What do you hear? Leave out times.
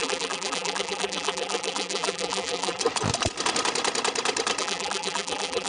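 Small antique hit-and-miss engine (Stuart Little Major) running.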